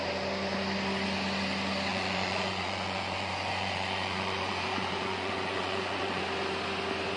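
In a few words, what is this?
engine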